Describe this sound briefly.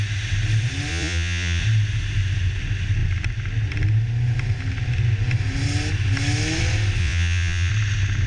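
BMW engine revving up and down as the car drifts on snow-covered ice.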